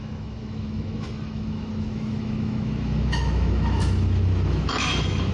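Metal utensils clinking against a small steel pot and bowl, a few separate clinks with the loudest clatter near the end, over a low steady rumble.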